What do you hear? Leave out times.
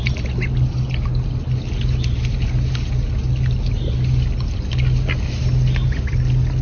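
Domestic ducks quacking in short calls on and off, over a steady low rumble.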